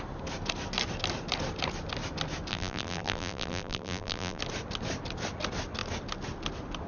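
Plastic trigger spray bottle squirting soapy water onto a tyre, pumped rapidly at about four to five sprays a second, each squeeze a short hiss; the spraying stops near the end.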